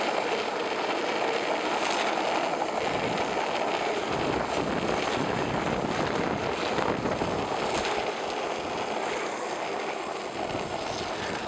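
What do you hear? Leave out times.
Longboard wheels rolling fast on rough asphalt: a loud, continuous rumble, with a couple of sharp clicks.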